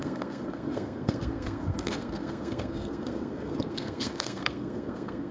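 Cardboard box being opened and a plastic speed cube slid out: a run of crisp scrapes, crinkles and clicks, busiest in the middle and latter part, over a steady low background noise.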